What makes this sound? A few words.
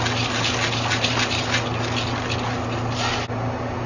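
pouring liquid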